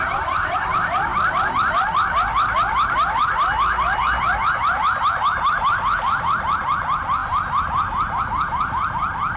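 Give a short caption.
Loud fire truck and ambulance sirens passing.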